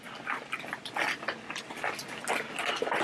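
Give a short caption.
Crinkling and rustling of paper and a plastic packet being handled.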